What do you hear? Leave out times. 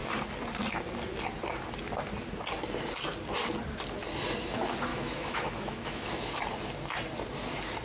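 Close-miked chewing and biting of someone eating chicken adobo and rice by hand.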